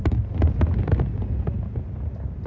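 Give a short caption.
Aerial fireworks bursting in quick, irregular succession: many sharp cracks and bangs over a continuous low rumble.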